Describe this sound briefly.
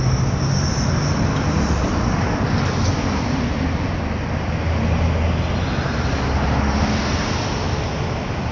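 Road traffic.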